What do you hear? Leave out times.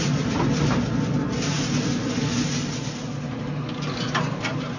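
Vehicle engine idling, a steady low hum.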